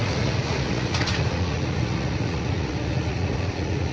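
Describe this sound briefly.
Hydraulic excavator's diesel engine running steadily under load as its grapple tears into a wooden building, with a few sharp cracks and crashes of breaking timber.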